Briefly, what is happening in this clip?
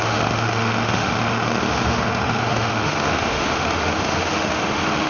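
Radio-controlled model float plane's small glow engine idling steadily as the plane taxis on the water.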